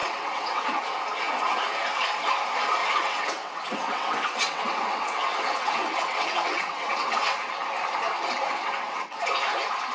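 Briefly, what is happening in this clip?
Steady rushing, bubbling water sound, the audio of a goldfish aquarium video playing on a TV.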